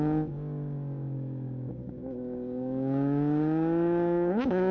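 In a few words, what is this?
motorcycle engine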